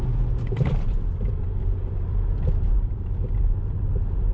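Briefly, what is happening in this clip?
Turbocharged 2.0-litre inline-four petrol engine (Renault F4R) of a Renault Grand Espace running on the road with a steady hum and rushing road and wind noise.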